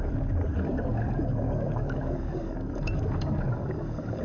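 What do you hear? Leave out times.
Steady underwater gurgling and rumbling of a diver's breathing and exhaust bubbles, with a few faint clicks.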